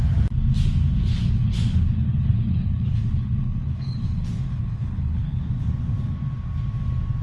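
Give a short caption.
Road traffic on a city street, with a heavy low rumble and scattered clicks and knocks.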